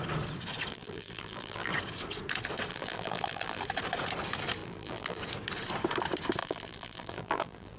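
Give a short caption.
Aerosol cleaner sprayed onto a VW Golf 4 1.6 throttle body in a series of short bursts.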